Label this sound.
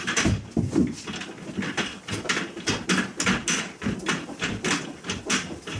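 banging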